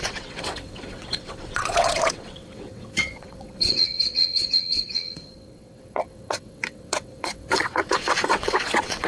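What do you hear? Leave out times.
Small metal trowel scraping and tapping through dry cement powder on a board in quick strokes, with one louder knock.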